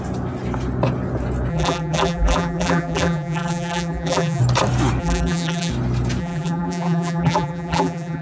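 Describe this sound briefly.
Kitchen knife chopping raw meat on a cutting board: a run of short, irregular knocks, with a steady low hum underneath.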